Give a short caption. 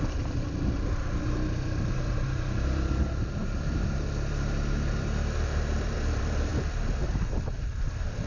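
Motorcycle engine running while riding, its pitch rising and falling with changes in speed, over a steady rushing noise.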